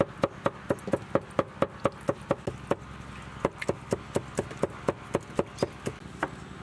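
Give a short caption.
Cleaver chopping on a thick round wooden chopping block, mincing fish roe into ground pork.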